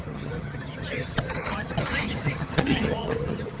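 Footballs being kicked on an artificial-turf pitch: several sharp thumps, irregularly spaced about half a second to a second apart, with players' voices calling in the background.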